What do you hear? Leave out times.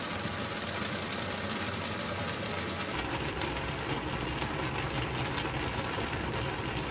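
A pot of spicy fish cakes in red sauce simmering, the sauce bubbling and popping steadily like light rain.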